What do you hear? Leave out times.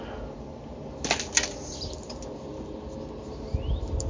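Birds chirping in short rising notes.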